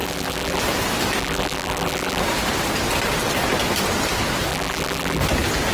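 Steady rain falling in a tropical rainforest: a continuous hiss, with individual drops ticking irregularly several times a second.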